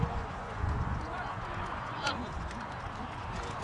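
Distant voices of players and spectators calling and talking around a soccer field, with a low rumble throughout and one brief louder call about two seconds in.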